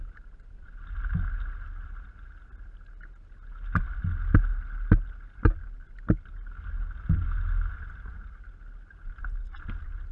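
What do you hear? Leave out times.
Stand-up paddleboard paddling on calm water.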